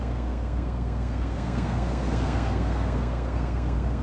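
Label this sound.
cargo ship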